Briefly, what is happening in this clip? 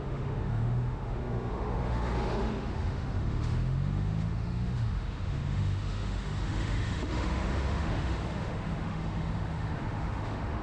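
Steady city road traffic, with cars passing.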